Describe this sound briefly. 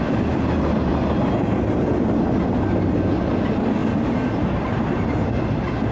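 Intermodal freight cars carrying highway trailers rolling steadily past at speed: a continuous rumble and clickety-clack of wheels over rail joints.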